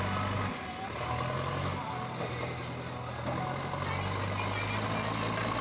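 JCB 3DX backhoe loader's diesel engine running as the machine works, its pitch dropping and rising a few times as the revs change.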